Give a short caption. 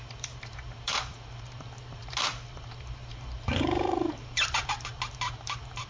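Sharp dry clicks.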